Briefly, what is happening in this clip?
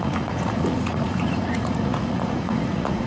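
A pug chewing gum: faint, irregular wet smacks and clicks of its jaws and mouth.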